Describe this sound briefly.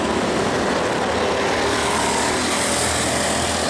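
Several go-kart engines running on the track, a steady drone whose pitch rises and falls as the karts accelerate and pass.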